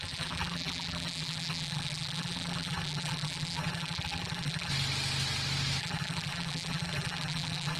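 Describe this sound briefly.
2013 Harley-Davidson Fat Bob's 103-cubic-inch V-twin on its bone-stock exhaust, idling just after a cold start at about 25 °F, having sat unstarted for three to four weeks.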